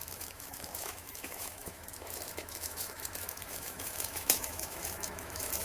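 Clear plastic bag wrapping a new calculator crinkling faintly as fingers pick at it and peel it open, in small irregular crackles. One sharper crackle comes about three-quarters of the way through.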